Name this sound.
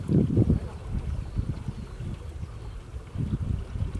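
bird chicks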